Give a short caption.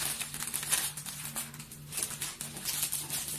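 Clear plastic film crinkling and rustling in irregular bursts with short lulls as it is pressed and folded by hand around a block of floral foam. A faint steady low hum runs underneath.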